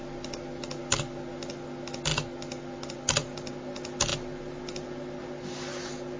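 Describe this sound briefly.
Computer keyboard and mouse clicks.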